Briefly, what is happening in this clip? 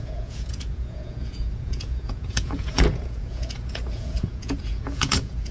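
Small clicks, light rattles and rustling from a shielded Cat 6 cable's end and wires being handled and untwisted by hand.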